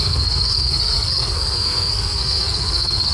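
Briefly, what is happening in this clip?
Crickets chirping at night.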